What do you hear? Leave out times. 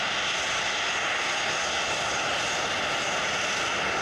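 Boeing 737-700 BBJ's CFM56-7 turbofan engines running at low power as the jet taxis and turns onto the runway.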